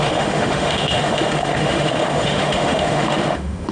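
A pot of food simmering on a kitchen stove, a steady soft bubbling and crackling that stops abruptly about three and a half seconds in.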